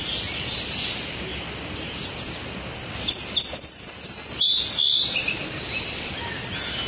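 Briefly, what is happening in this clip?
Rainforest ambience: many birds calling and chirping over a steady background hiss.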